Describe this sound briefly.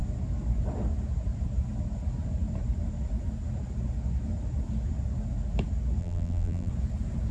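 Steady low room hum with a few faint light taps, from an Apple Pencil tip on an iPad screen.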